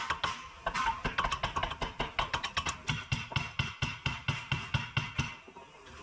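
Ball-peen hammer striking metal on a car's front suspension in a quick, even run of blows, about four a second, that stops about a second before the end. The blows are part of freeing the control arm.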